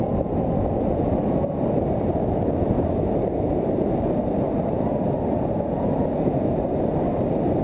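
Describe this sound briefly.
Wind of the paraglider's flight buffeting an action camera's microphone held out on a selfie stick: a loud, steady, deep rush with no break.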